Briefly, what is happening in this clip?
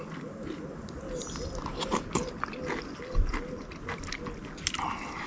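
A man chewing a mouthful of coconut meat and cream crackers: soft wet chewing and crunching, opened by a short hummed "mmm" of enjoyment.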